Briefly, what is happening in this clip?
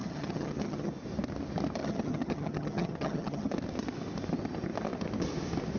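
New Year's fireworks and firecrackers going off without a break, a dense run of pops, bangs and crackle.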